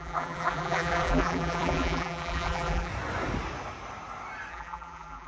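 A passenger train passing by, its rumble and rushing noise swelling over the first second, loudest around two seconds in, then fading away.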